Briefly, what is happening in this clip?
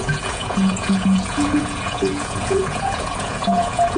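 Water trickling steadily down a hydroponic tower planter into its reservoir.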